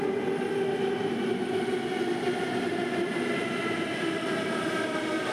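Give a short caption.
Delhi Metro train pulling into an underground station platform, a loud steady rumble with a whine that falls slowly in pitch as the train slows.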